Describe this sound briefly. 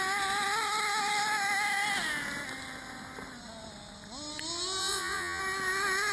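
Hobao Hyper 7 nitro RC buggy's .21 two-stroke glow engine, heard close from a camera on the car, revving up in about five throttle bursts and dropping back to idle between them.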